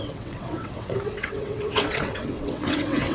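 A few faint clicks and light knocks of small plastic toy figures being handled and set down on a table, over quiet room tone.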